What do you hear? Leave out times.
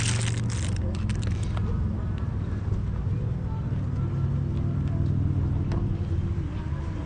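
A steady low engine hum from a vehicle running nearby.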